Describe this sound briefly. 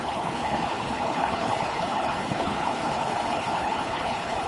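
International DT530 inline-six turbo diesel idling steadily.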